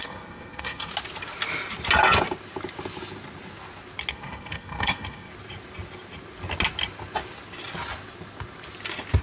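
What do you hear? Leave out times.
Irregular small clicks, taps and rattles of a cassette deck's plastic and metal parts being handled and pried apart.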